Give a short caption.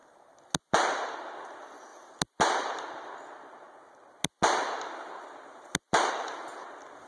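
Glock 41 Gen4 .45 ACP pistol, loaded with Winchester 230-grain full metal jacket rounds, firing single shots at a slow, steady pace.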